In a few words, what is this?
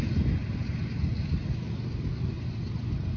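crossing bell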